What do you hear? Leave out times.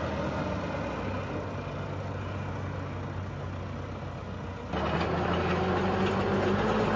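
Massey Ferguson tractor's diesel engine running steadily while driving a twin-auger post-hole digger boring into soil.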